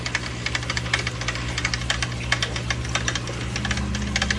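Resun aquarium top filter's pump running noisily: a steady low hum under a fast, irregular rattling clatter. It is the sign of a pump that stays noisy and delivers no water even with the tray topped up.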